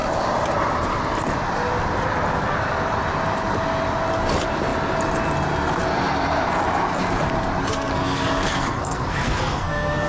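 Hiking boots stepping on loose rock, with a few scattered sharp clicks of stone knocking on stone. Under them runs a steady rush of distant road traffic.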